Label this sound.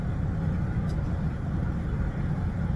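room noise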